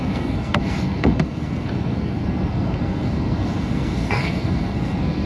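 Steady wind and water noise around an open bass boat, with two sharp knocks about half a second in as a freshwater drum is handled in a landing net on the deck.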